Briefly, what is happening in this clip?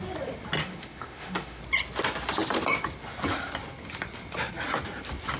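A dog and a kitten playing on a tabletop: scattered soft taps and scuffles of paws and objects.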